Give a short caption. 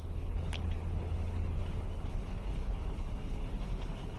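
Car driving, heard from inside the cabin: a steady low rumble of engine and road noise.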